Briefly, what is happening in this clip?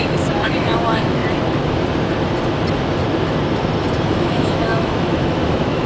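Steady road, tyre and engine noise heard inside a car cabin while cruising at highway speed.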